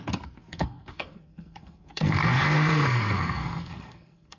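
Electric mixer grinder with a steel jar run in one short pulse on coarse onion chutney: the motor whirs up suddenly, the blades chop for about a second, then it winds down and fades over the next second. This is a final pulse to break up the green chilli pieces still left coarse. A few light knocks and clicks come before it as the jar is handled on the base.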